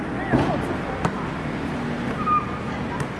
Minle Rd., Zhonghe Dist., New Taipei City - Small basketball court
Small basketball court
Sony Hi-MD MZ-RH1 +Sony ECM-MS907